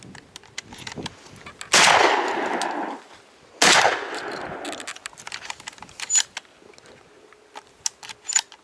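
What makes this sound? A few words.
shotgun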